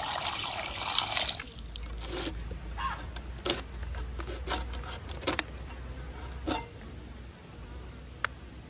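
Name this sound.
knife scaling fish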